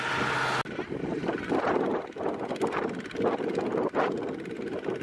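Single-cylinder diesel engine of a two-wheel power tiller (walking tractor) running under load as it hauls a loaded trailer through mud. A steady hum changes abruptly a little under a second in to an uneven, pulsing chug.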